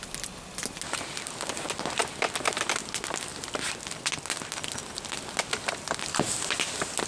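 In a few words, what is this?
log fire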